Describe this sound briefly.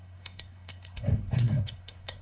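A person sipping beer from a stemmed glass.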